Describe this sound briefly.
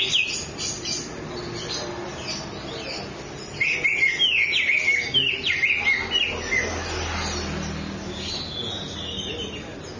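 Green leafbird (cucak ijo) calling in several spells of quick high chirps and whistled notes, with pauses between them, over a low background rumble.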